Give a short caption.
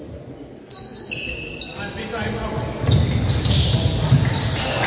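Indoor basketball play on a wooden court: the ball bouncing and players' feet striking the floor, with shoes squeaking and indistinct shouting from players and spectators, all echoing in the large hall.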